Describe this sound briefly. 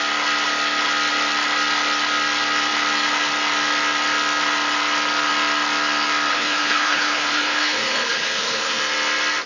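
Panasonic EZ1PD1 compact impact driver hammering a long screw into timber.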